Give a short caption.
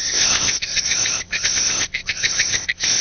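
Recorded twittering of edible-nest swiftlets, a swiftlet-house "night lullaby" lure track: dense, high-pitched chirps and trills, cut by many brief gaps.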